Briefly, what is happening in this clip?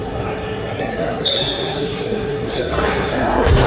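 A basketball bouncing on a hardwood gym floor, a few separate thuds, with short high sneaker squeaks and indistinct voices, all echoing in the large gym.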